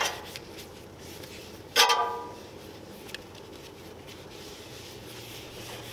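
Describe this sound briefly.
Paper towel held in tongs rubbed back and forth over the hot steel top of a Blackstone griddle, spreading canola oil to season it: a steady scrubbing.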